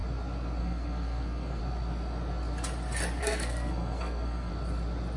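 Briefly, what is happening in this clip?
Steady low background hum.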